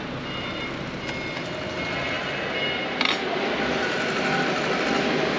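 Steady low running noise of an idling truck, heard from inside its cab, with faint high beeps in the background and a single sharp click about three seconds in.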